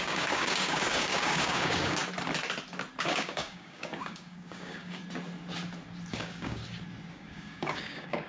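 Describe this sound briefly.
Hands handling an RC truck wheel and parts.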